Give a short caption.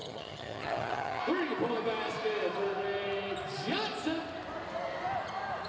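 Basketball bouncing on a hardwood court in a large gym, with players' voices calling out over the play.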